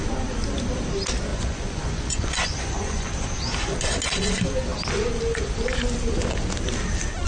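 Raw fish slices being cut and scraped against a boti, a fixed upright cutting blade: a few scattered sharp clicks and scrapes of the blade through skin and bone. A louder sound swells near the end.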